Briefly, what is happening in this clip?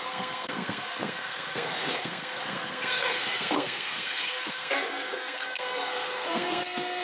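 Makita cordless drill driving screws through caster mounting plates into wood. Knocks and clicks of the casters and screws being handled come first.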